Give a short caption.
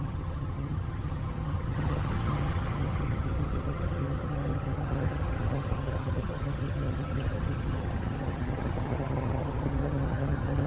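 Steady city road traffic.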